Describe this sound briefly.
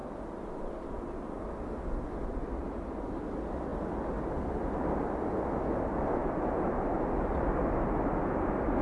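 Airbus A380 jet engines running during the landing roll.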